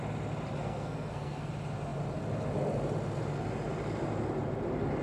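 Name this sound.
tractor engine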